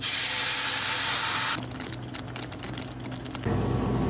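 Beaten egg hitting a hot, oiled square frying pan: a loud sizzle that lasts about a second and a half, then settles into a light, irregular crackle. A steady low hum comes in near the end.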